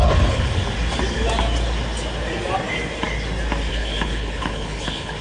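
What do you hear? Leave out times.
Tennis ball and racket sounds on a hard court: scattered sharp knocks of the ball bouncing and being struck.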